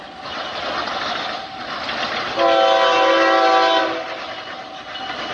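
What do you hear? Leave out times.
Florida East Coast Railway diesel locomotive's multi-chime air horn sounding long, long, short, long, the standard grade-crossing signal.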